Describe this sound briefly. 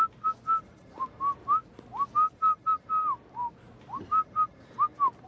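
A man whistling a tune through pursed lips.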